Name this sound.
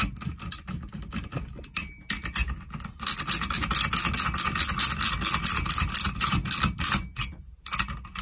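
ratchet wrench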